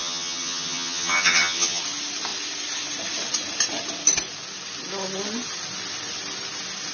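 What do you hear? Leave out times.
Onions and ginger-garlic-green chili paste sizzling steadily in hot oil in a metal wok, stirred with a steel spatula.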